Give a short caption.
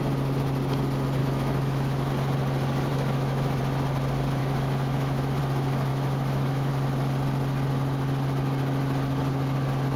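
Robinson R44 helicopter's six-cylinder Lycoming piston engine and rotors running, heard from inside the cabin: a loud, steady drone with a low hum that does not change.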